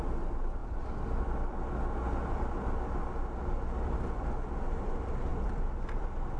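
Steady rumble and rush of a car driving at speed on an open highway: tyre, engine and wind noise, heard from a camera at the vehicle's side window.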